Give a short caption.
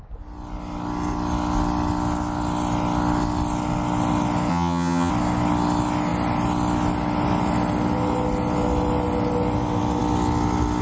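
Vehicle driving on a desert dirt road, heard from a camera mounted on its roof: a loud, steady drone of tyres, engine and wind.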